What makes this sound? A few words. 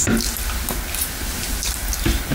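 crab shell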